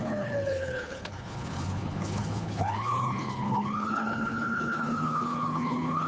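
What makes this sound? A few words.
fire truck siren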